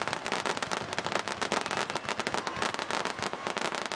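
Fireworks crackling: a dense, rapid run of sharp pops and crackles that goes on without a break.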